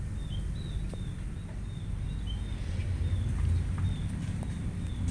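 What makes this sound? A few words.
bird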